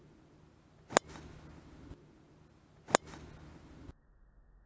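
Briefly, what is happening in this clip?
Golf driver striking a ball off the tee.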